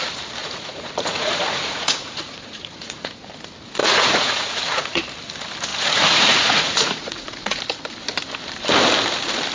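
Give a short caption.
Dry leaves, twigs and palm fronds crunching and rustling in irregular bursts as someone pushes through jungle undergrowth.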